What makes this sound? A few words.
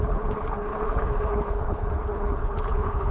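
e-bike motor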